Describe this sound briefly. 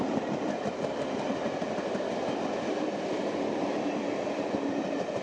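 LMS Princess Coronation Class 4-6-2 steam locomotive No. 46233 Duchess of Sutherland approaching and passing at speed.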